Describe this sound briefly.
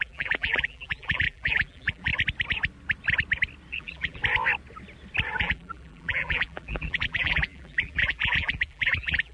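Rain quail calling: a rapid, unbroken series of short, sharp, high calls, one after another, pausing only briefly now and then.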